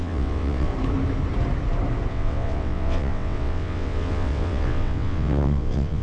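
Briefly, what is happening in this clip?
Wind rushing over a bicycle-mounted camera's microphone while riding, a steady low rumble, with the hum of tyres on an asphalt path and a few light clicks.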